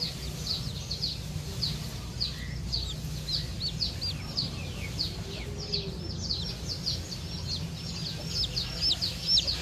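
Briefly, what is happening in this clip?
Chicks peeping.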